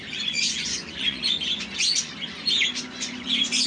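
Aviary of small finches chirping, many short high chirps overlapping one another without a break.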